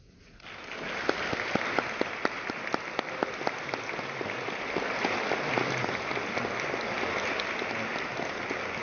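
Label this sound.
applause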